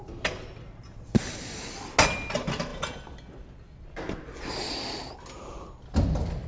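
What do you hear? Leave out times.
Lat pulldown cable machine in use: the weight stack clinks and knocks several times.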